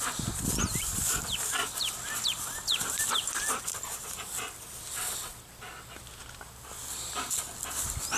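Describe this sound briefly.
German Shepherd panting close to the phone during stick play.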